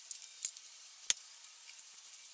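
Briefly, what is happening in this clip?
Three short, sharp metallic clicks from a ratchet and socket working the exhaust header bolts.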